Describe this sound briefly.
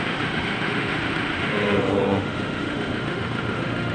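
Isuzu Bighorn's 4JG2 four-cylinder diesel idling steadily after its injection pump was refitted and timed.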